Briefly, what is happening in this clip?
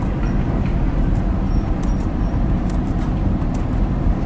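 Steady low rumbling background noise with a constant hum and faint scattered clicks.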